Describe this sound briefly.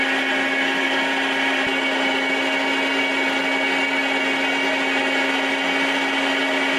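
NutriBullet RX blender's motor running at a steady high speed, blending hot vegetable soup in the pitcher.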